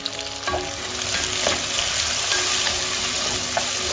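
Onions and freshly added tomato slices sizzling in hot oil in a nonstick pan, the sizzle growing louder about a second in. A wooden spatula stirs through the pan, giving a few short knocks and scrapes.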